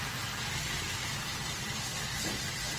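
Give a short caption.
Burgers frying in a pan on the stove: a steady sizzle that holds at an even level.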